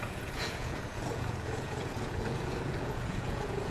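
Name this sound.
wind noise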